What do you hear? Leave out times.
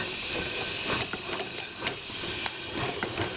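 Live-steam model 2-6-0 locomotive running on a roller stand: a steady hiss of steam.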